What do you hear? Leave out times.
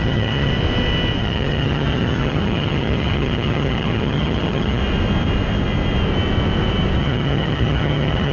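Electric motor and propeller of an FPV flying wing, heard from the aircraft's onboard camera: a steady high whine with small pitch shifts as the throttle changes, over heavy wind rush from flying fast and low.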